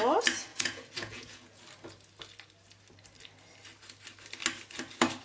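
Knife cutting through the head of a fesikh (fermented salted fish), heard as scattered sharp clicks and scrapes of the blade, some knocking against the plastic plate beneath.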